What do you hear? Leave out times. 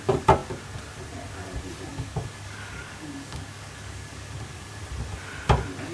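A handful of scattered light knocks as bars of soap are handled and set down on a metal wire rack, over a faint low steady hum.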